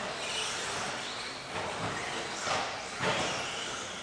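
Radio-controlled stadium trucks racing on the track: a steady hiss that swells and fades several times as trucks pass.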